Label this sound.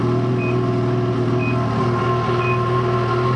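snowmobile engine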